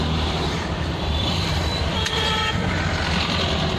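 Steady low hum of idling vehicle engines in stalled traffic, heard from inside a car, with a brief vehicle horn honk about two seconds in.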